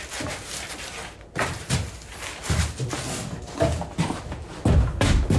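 Mylar sheet crinkling under the hands as it is pressed and smoothed flat. Then footsteps and handling knocks, and near the end a series of heavier, evenly spaced thumps.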